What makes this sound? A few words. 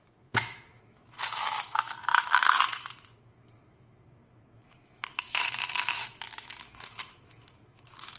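candy container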